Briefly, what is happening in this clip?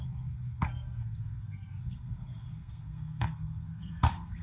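Basketball bouncing on an outdoor hard court.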